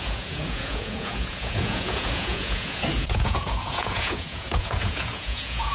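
Bamboo shoots being cut and handled: one loud thud about halfway through, then several lighter knocks and clicks.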